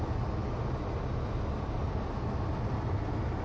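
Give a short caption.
Car driving, heard from inside the cabin: a steady low rumble of engine and tyre noise on a wet, snow-lined road.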